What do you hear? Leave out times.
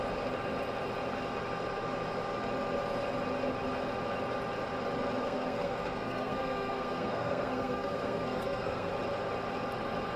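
Metal lathe running steadily while its cutting tool takes a fairly heavy roughing cut along a steel shaft: an even machine hum with several fixed tones over a steady cutting noise.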